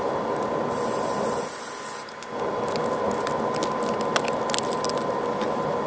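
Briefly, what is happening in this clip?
Light clicks and scrapes of 3D-printed plastic robot parts being handled and fitted together by hand, over a steady background hiss with a faint steady whine.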